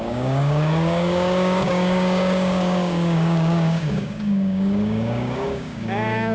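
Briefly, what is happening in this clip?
Jeep Wrangler TJ's engine revving hard under load through deep mud.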